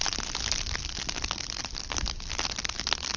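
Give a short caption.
Sleet (ice pellets) coming down and ticking on snow-covered ground: a steady crackling hiss full of scattered sharp clicks.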